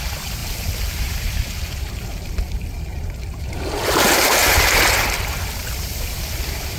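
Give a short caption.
Small waves washing up a beach of smooth round mongdol pebbles and drawing back, the pebbles rolling and clattering with each surge.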